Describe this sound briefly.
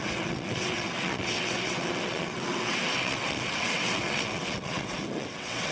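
Airbus A320's twin jet engines running at taxi power as the airliner rolls along the taxiway: a steady rush with a thin high whine over it.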